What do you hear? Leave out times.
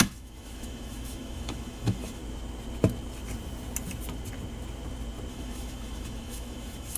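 Ribbed plastic air intake tube being handled and pushed onto the throttle body of a Ford 6.8L V10.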